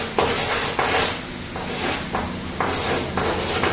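Chalk scratching faintly on a chalkboard as words are written, in a series of short strokes.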